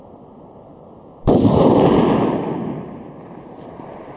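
A single rifle shot from a muzzle-braked Ruger Precision Rifle in 6.5 Creedmoor, about one and a half seconds in, followed by a long echo that fades over about a second and a half.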